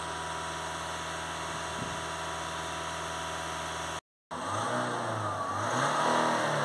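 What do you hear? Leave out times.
Range Rover Evoque diesel engine held at a steady raised speed of about 2500 rpm by a pedal depressor, flushing DPF cleaning fluid out through the exhaust.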